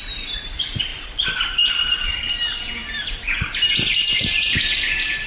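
Several birds calling at once in eucalyptus bush: short whistled notes, pings and chirpy trills overlapping, with a few faint low thuds underneath.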